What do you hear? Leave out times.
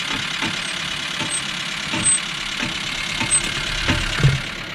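A vehicle engine idling steadily, with scattered short knocks and clicks over it.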